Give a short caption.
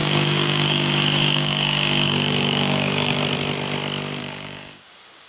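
Ryobi corded jigsaw cutting through OSB subfloor sheathing.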